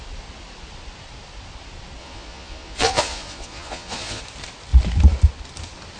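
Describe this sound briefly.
A bow shot at a deer at close range.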